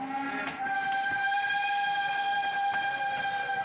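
Steam locomotive whistle blowing one long, steady high note that swells about a second in, as the train pulls out. A single click of a wheel over a rail joint comes near the end.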